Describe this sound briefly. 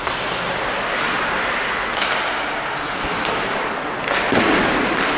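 Amateur ice hockey play in an indoor rink: sharp clacks of sticks and puck hitting now and then over a steady background of skating and hall noise.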